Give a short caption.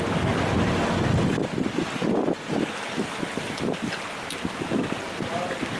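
Wind buffeting the microphone in irregular gusts and bumps.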